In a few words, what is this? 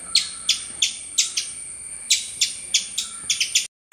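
animal calls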